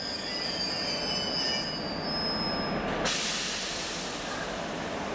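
Train wheels squealing against the rails in thin high tones as the train rolls slowly through the station, over a steady rumble. About halfway through the squeal stops and a sudden, steady high hiss takes over.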